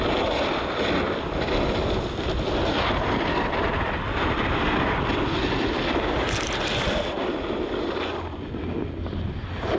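Wind rushing over the microphone of a camera moving down a ski slope, mixed with snowboard edges scraping across packed snow. A steady, loud roar, with a brief sharper hiss about seven seconds in.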